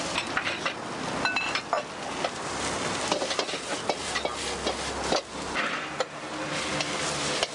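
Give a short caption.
Stir-frying in a wok over a high gas flame: the food sizzles steadily while a metal ladle scrapes and clanks against the pan again and again.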